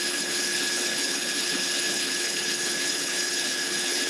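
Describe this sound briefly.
Northwood Model 58E CNC router running.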